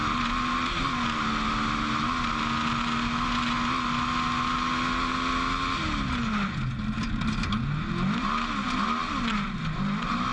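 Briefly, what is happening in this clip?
Race car engine heard from inside the cockpit under hard acceleration on a dirt circuit.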